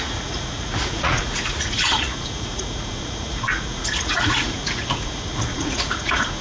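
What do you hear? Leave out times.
Water splashing and dripping in a stainless steel kitchen sink as a kitten is washed by hand: faint, irregular small splashes.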